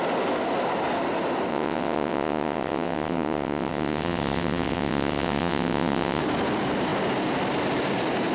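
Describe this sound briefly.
New York City subway trains running through an underground station, a steady loud noise of steel wheels on rails with no break.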